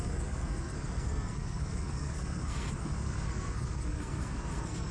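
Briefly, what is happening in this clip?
Steady low rumble of wind on the microphone, with a faint high insect buzz running over it.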